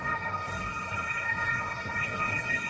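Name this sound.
ambulance siren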